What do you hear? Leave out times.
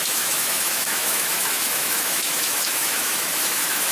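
Steady heavy rain: a dense, even hiss with many small sharp drop ticks scattered through it.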